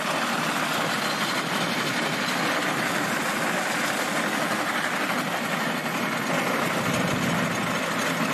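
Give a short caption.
Rail cart running along the track.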